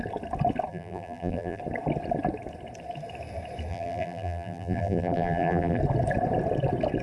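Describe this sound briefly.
Muffled underwater water noise picked up by a submerged camera.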